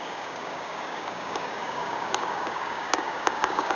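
Low, steady outdoor background hiss, with a few small sharp clicks in the second half from handling a handheld camera as it pans.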